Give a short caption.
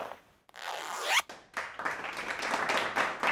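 Zipper on a hard-shell pencil case being pulled open in three long strokes, the third ending with a rising zip.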